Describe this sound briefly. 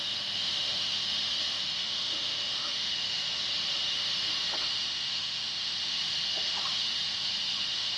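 Large log band saw running and ripping through a heavy timber slab: a steady, loud hiss of the blade in the wood over the constant hum of the machine.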